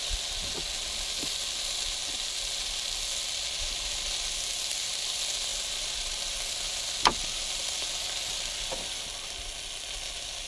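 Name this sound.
frying pan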